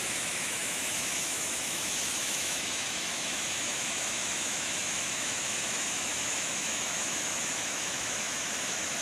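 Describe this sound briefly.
Waterfall: white water rushing steadily over a wide, rocky cascade, a continuous hiss with no breaks.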